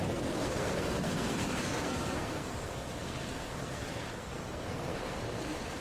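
Raw ground-beef burger patties sizzling in hot oil in a frying pan, a steady hiss that gradually grows quieter.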